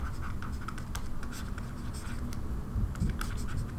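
A stylus writing on a tablet screen: a run of short scratchy strokes and light taps as words are handwritten.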